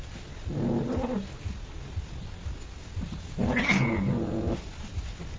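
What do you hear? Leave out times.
A cat in heat caterwauling: four drawn-out yowls, the last two longer than the first two.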